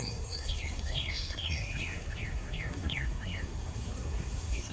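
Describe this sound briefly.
Several songbirds singing at once in a spring morning chorus, with quick runs of short falling notes and repeated chirps overlapping all the way through. A steady low rumble lies underneath.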